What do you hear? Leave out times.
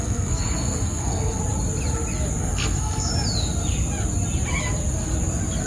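Wild birds calling.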